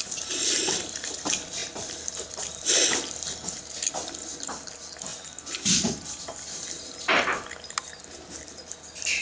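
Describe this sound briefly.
Two cats eating from dishes.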